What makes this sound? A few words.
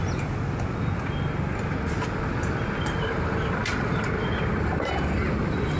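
outdoor ambience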